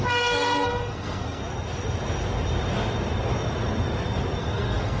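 An Indian Railways express coach running slowly through a station: a steady rumble of the running gear, with a short horn blast about half a second in that is the loudest sound. A thin high whine runs through the rest.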